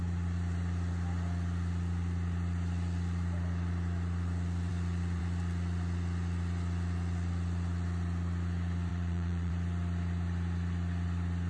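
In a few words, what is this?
engine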